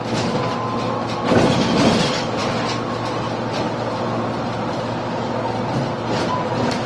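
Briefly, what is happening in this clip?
Interior of a Solaris Urbino 18 III Hybrid articulated bus under way: a steady drivetrain hum made of several even tones over road noise. Short rattles and knocks from the body come through.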